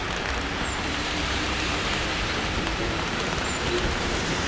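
A train running at a railway station: a steady rumble and hiss with a faint whine that rises slightly in pitch.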